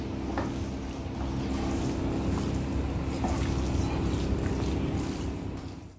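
A hand mixing raw stingray liver into grated coconut sambal in a metal pan, with soft squelching and a few light ticks, over a steady low kitchen hum. The sound cuts off abruptly near the end.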